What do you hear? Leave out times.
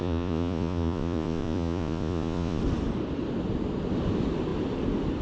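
Steady rush of river water pouring over a low dam, with wind buffeting the microphone.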